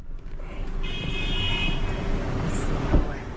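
Busy road traffic heard from a car at the kerb, with a steady low engine hum. A high-pitched tone sounds for about a second, and a sharp thump comes near the end.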